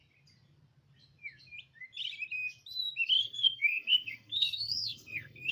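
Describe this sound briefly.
Male oriental magpie-robin singing.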